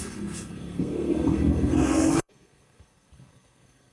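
A motor vehicle's engine, growing louder, then cutting off suddenly about two and a half seconds in.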